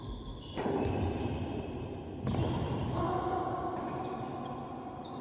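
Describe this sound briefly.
Badminton doubles rally.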